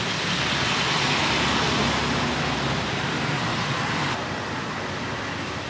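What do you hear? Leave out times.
Steady hiss and rumble of street traffic, with no distinct engine or event standing out.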